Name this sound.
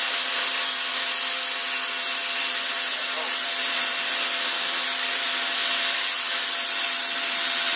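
pressure washer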